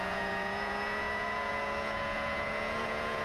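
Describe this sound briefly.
Porsche 911 GT3 R's flat-six racing engine at full throttle, heard inside the cockpit: its note climbs steadily.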